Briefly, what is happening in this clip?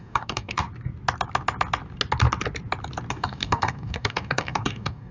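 Typing on a computer keyboard: irregular key clicks.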